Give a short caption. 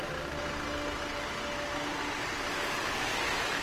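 Road traffic passing.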